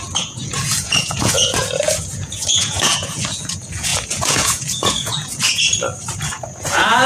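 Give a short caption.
Badminton doubles rally.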